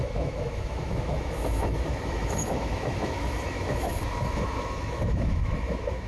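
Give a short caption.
CAF 6000-series electric metro unit running past, its wheels clattering on the rails in a steady rattle.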